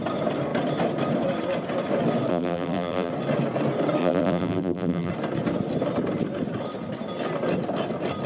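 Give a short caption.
Steam roller running as it is driven across cobbles: its steam engine beats steadily and rapidly, with mechanical clatter.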